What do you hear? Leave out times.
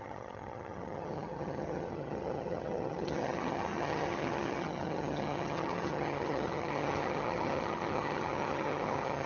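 A fire-brick chip forge running with its blower on, lit by a hand torch.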